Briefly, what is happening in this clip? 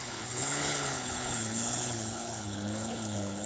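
Off-road 4x4 trial buggy's engine revving hard under load as it climbs a steep muddy slope, the pitch rising and falling with each burst of throttle.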